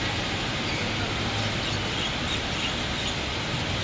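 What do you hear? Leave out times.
Steady low rumble of distant city traffic and rail.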